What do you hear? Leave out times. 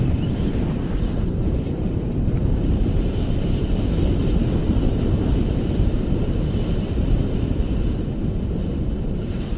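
Airflow of a tandem paraglider's flight buffeting the camera microphone.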